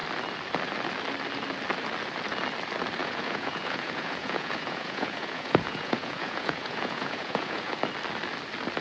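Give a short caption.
Steady rain falling, an even hiss.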